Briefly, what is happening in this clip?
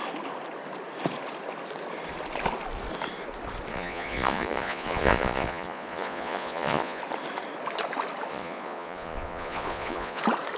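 Shallow river running over stones close to the microphone, with scattered knocks and clicks of handling.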